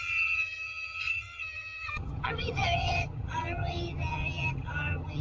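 A young child's long, high-pitched shriek, held steady for about two and a half seconds. Then children's voices shout short phrases over the low rumble of a car.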